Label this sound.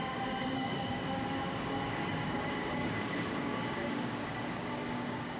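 electric train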